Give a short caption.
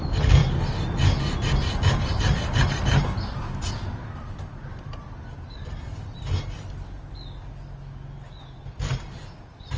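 Small hand chisel scraping grooves into a wooden knife handle.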